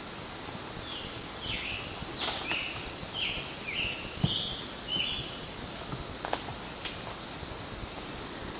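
Woodland sounds: a steady high insect hiss, with a bird giving a run of about eight short, falling call notes in the first half. A few sharp clicks are scattered through, the loudest two coming past the middle and near the end.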